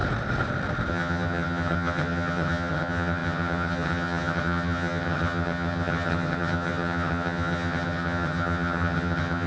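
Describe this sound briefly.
Kawasaki ER-6f motorcycle's parallel-twin engine running at a steady cruise, mixed with wind rushing over the microphone, with a steady high whine over a low rumble.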